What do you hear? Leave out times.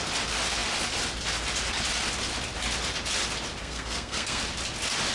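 Rustling and scattered knocks and clicks of a person rummaging and handling a fabric backpack.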